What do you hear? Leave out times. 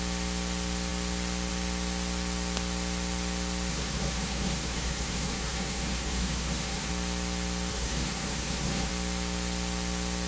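Steady electrical mains hum with an even layer of static hiss, unchanging throughout, with no other sound standing out.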